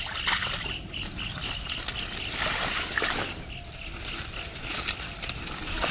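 Shallow muddy pond water trickling and splashing lightly, with small irregular splashes, as hands and bare feet move through it among water hyacinth plants.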